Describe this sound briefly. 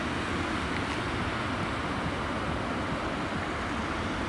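Road traffic noise with a vehicle passing, followed after about half the time by a fire service van's two-tone siren. The siren alternates steadily between two pitches and grows slightly louder as the van approaches.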